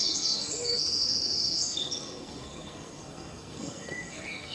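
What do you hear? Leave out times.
Songbird singing.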